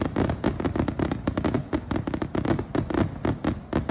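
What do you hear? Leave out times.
Fireworks finale barrage: aerial shells bursting in a rapid, unbroken run of bangs, one on top of the next.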